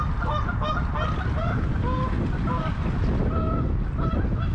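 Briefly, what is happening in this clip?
Geese honking.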